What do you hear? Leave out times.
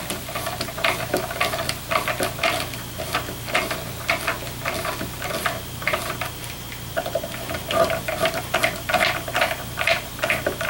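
Hex-bit screwdriver driving a guitar bridge's mounting wood screws into the guitar body: faint, quick clicking ticks in runs, broken by two short pauses.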